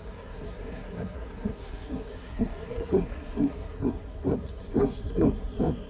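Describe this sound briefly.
Exhaust beats of GNR(I) No. 131, a 4-4-0 steam locomotive, working under load as it leaves Galway.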